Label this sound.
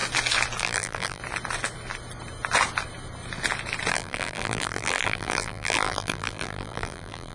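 card pack wrapper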